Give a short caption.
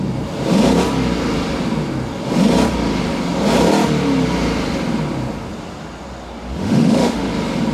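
Mercedes-Benz SLK55 AMG's 5.5-litre V8 idling and revved in short throttle blips, often two or three in quick succession, each climbing and falling back to idle, heard from the driver's seat with the dual-mode AMG sport exhaust in Standard mode.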